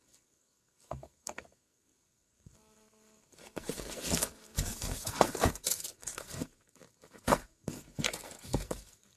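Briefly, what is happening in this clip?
Cardboard boxes of fireworks being handled and shuffled in a carton, with plastic wrapping crinkling.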